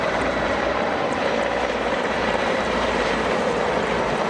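Military helicopter in flight: steady, continuous rotor and turbine engine noise.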